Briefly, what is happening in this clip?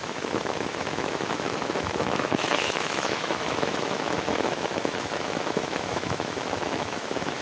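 Heavy rain falling steadily on grass, mud, trees and open water, a dense even patter.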